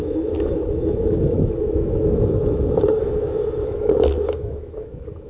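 Steady rolling rumble and hum of a bicycle ride on city pavement, picked up by a camera mounted on the handlebars, with a few sharp knocks as the bike jolts over the paving. It falls quieter near the end.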